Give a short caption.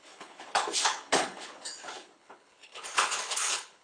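Metal clinks and rattles of an open-end spanner, nut and long threaded steel bolt being fitted and tightened on an aluminium stop clamped to a machine vise. Irregular clicks throughout.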